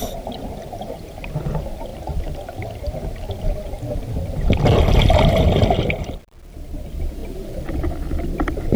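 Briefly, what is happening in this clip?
Scuba diver breathing through a regulator underwater.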